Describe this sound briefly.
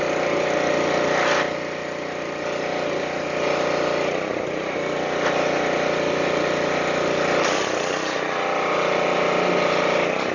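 Gas engine of a Craftsman pressure washer running steadily while its high-pressure water jet hisses against the plow's metal frame and springs.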